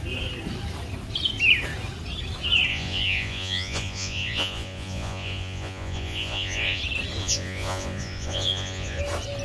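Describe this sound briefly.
Small birds chirping and calling, with many short high chirps and quick up-and-down whistles scattered throughout, over a steady low rumble.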